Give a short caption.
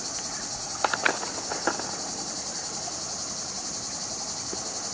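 Steady, high insect chorus shrilling in the grass.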